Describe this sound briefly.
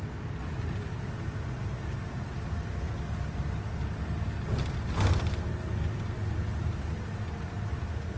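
Steady low rumble of road and engine noise heard from inside a moving vehicle.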